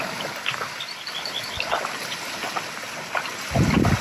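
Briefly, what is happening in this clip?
Footsteps on a rocky creek-side trail with a few sharp knocks and taps, over a faint trickle of creek water from a small waterfall.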